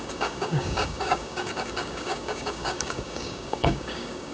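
Marker pen writing on paper: a run of short scratchy strokes, then one sharp tap just before the end, the loudest sound here.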